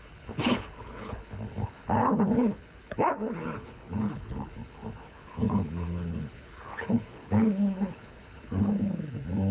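Two dogs play-wrestling, one a pit bull type, growling and snarling in repeated bouts, with two sharp, higher sounds about a second in and again about three seconds in.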